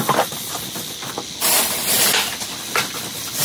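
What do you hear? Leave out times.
Rustling, clicks and small knocks of household things being handled and put away.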